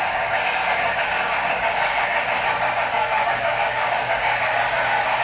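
HO scale model freight train running on its layout: the Paragon3 sound decoder in the Norfolk & Western Y6b 2-8-8-2 steam locomotive plays steady steam chuffing through its small speaker, mixed with the clatter of the freight cars rolling over the track.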